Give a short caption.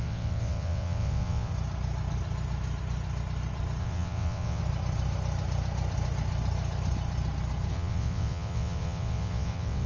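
A Volkswagen 1600 cc air-cooled flat-four engine idling steadily, an even low hum that does not change.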